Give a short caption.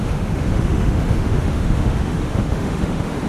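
Wind blowing over the camera microphone.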